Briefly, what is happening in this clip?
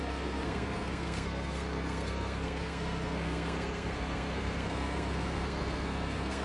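Steady low machine hum made of several constant tones, with a few faint knife taps on a wooden cutting board as boiled offal is sliced.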